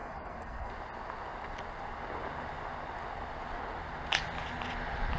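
Vehicle driving slowly on a snow-packed road: a steady low rumble of engine and tyres, with a faint click about four seconds in.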